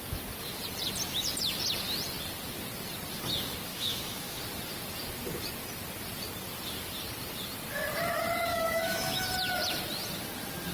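Small birds chirping over a steady background hiss, with a rooster crowing in a drawn-out call near the end.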